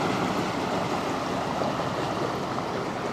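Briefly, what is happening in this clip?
Steam launch passing on a lake.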